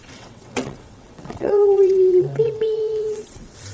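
Cattle mooing: one drawn-out call held at a steady pitch for nearly two seconds, with a short break midway, preceded by a brief knock.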